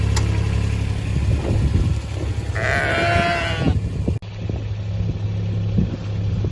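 A sheep bleats loudly once for about a second, a little after the middle, over a steady low engine drone.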